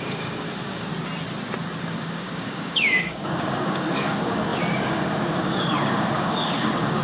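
A high chirping call that falls sharply in pitch about three seconds in, followed by a few fainter falling chirps, over a steady background hum.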